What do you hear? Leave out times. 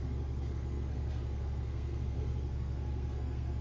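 Orion city bus engine idling, heard from inside the cabin.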